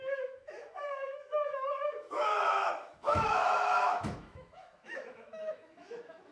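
A person's high-pitched wailing voice, breaking into two loud screams in the middle.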